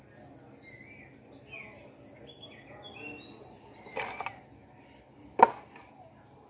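Birds chirping in the background while wooden hive frames and wire are handled, with a few light knocks past the middle and then one sharp knock of wood on wood as a wire-strung wooden frame is set down.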